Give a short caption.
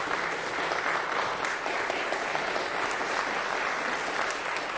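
Audience applauding.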